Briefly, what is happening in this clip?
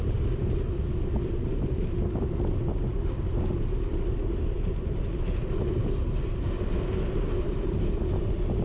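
Steady wind rush and rolling noise on a bicycle-mounted action camera's microphone while riding.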